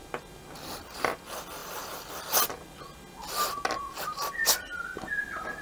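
Gloved hands handling a small plastic carburettor part: soft rubbing and scraping with a few light clicks as it is turned over and set down on the bench.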